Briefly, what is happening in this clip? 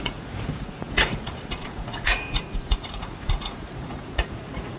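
Small metallic clicks and ticks as 316 stainless steel wire, clamped in a small bench vise, is wound around an iron rod to form a lure's wire eyelet.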